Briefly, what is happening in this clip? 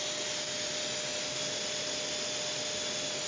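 Pressure washer running: the hiss of the water jet rinsing wheel soap off a car's wheel and tyre, over the pump's steady whine.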